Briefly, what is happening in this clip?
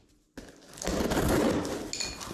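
Packing paper, cardboard and foam wrap rustling and crinkling as a boxed diamond core bit is unpacked by hand.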